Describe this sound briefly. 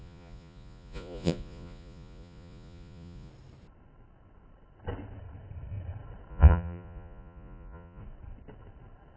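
Bow shots at wild hogs.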